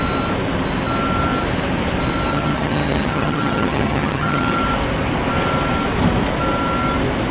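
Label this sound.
reversing alarm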